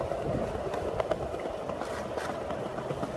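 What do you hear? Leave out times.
Skateboard wheels rolling over stone paving and a concrete ledge: a steady rolling noise broken by a few sharp clicks.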